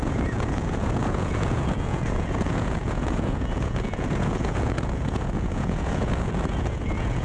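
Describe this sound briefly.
Steady, loud wind rushing over the microphone on top of the road and engine noise of an Indian Chieftain V-twin motorcycle cruising at highway speed.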